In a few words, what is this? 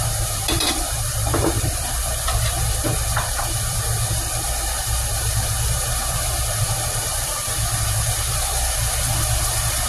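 water tap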